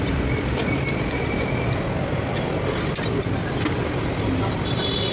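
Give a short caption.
Scattered metal clinks and taps as turbocharger parts and a wrench are handled on a steel workbench.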